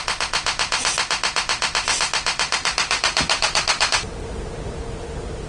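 Homemade TEA nitrogen laser firing: a rapid, even train of sharp electrical discharge snaps, about ten a second, that stops suddenly about three and a half seconds in, leaving a faint steady hum.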